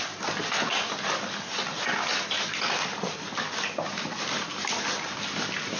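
Irish wolfhound puppies feeding: a busy run of small clicks and knocks, with a few short high squeaks about five and six seconds in.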